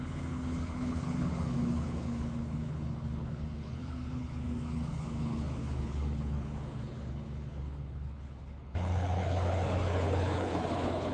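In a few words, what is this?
truck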